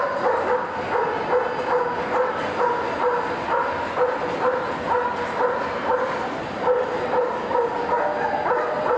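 A dog barking repeatedly in short, even yaps, about two a second, without a break.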